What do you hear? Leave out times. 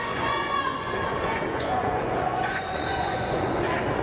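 Voices of players and people at the field shouting and calling out, echoing in a large indoor sports hall, with a few scattered knocks in the background.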